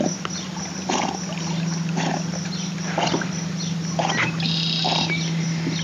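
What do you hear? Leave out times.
A dog breathing hard through its nose while swimming with a ball in its mouth.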